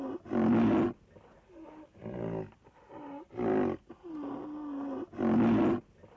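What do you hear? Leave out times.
A rhinoceros calling: a run of about a dozen pitched calls, some short, some drawn out.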